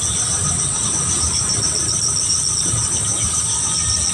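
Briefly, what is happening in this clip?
A steady, high-pitched chorus of insects chirring in the surrounding vegetation, with a rapid, even pulsing trill, over a faint low rumble.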